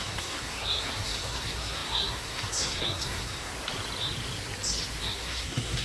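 Woodland birds calling faintly: a short chirp repeated about once a second, with two higher falling notes between them. A faint steady high tone and a low rumble run beneath.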